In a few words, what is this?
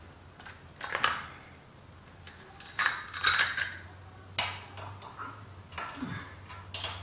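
hand tools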